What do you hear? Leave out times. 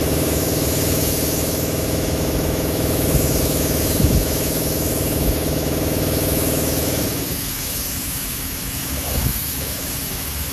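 Gravity-feed spray gun hissing steadily as it sprays the blue colour coat onto a bus panel.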